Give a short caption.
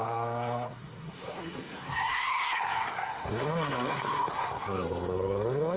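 Historic rally cars taking a tight junction one after another, engines revving hard and falling away with each gear change and lift as the cars brake, slide round and accelerate off. Tyres scrabble and skid on the dusty tarmac.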